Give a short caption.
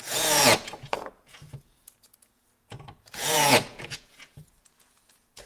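Cordless drill-driver driving short Phillips screws into a plywood drawer to fasten Blum slide locking devices.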